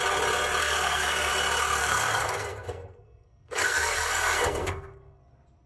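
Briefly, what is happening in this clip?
Power saw cutting through a car's exhaust pipe.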